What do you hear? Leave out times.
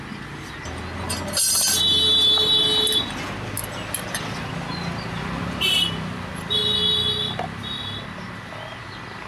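Background of passing vehicles.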